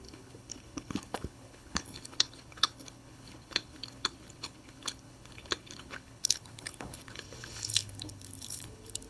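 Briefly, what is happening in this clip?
Close-miked chewing of Indian sweets, with wet mouth sounds and many sharp smacks and clicks.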